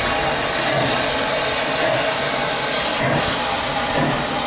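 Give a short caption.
SE&CR H class 0-4-4T steam tank locomotive No. 263 starting away, steam hissing steadily.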